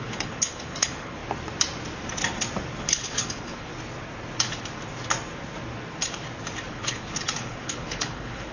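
Irregular light clicks and taps of a hand tool and metal parts on the pump's mount ring, as its bolts are worked loose.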